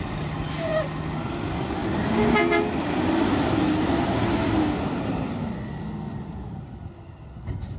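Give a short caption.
Autocar ACX side-loader garbage truck running as its automated arm lifts and dumps a recycling cart, with a whining engine and hydraulics.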